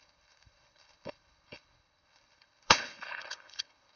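A single gunshot about three seconds in, with a short ringing tail and a couple of smaller cracks after it.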